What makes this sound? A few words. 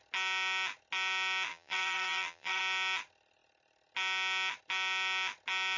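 fire alarm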